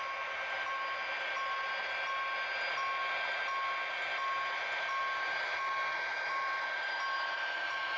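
HO scale model diesel locomotive with onboard sound running steadily, a constant high whine over a hissy engine rumble, with a repeating beep about 1.4 times a second.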